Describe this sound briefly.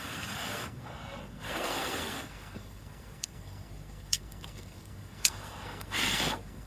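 A person blowing on a small wood campfire to fan the flames: three breathy puffs.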